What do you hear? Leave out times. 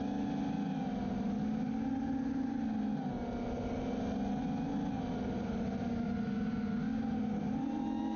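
An FPV quadcopter's motors and propellers heard from the GoPro mounted on the drone.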